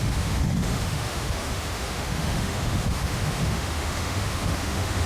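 Park water fountain splashing: a steady rushing hiss of falling water, with an uneven low rumble underneath. The highest part of the hiss drops away suddenly near the end.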